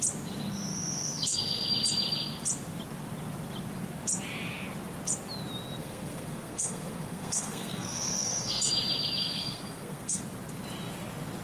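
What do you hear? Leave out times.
Birdsong.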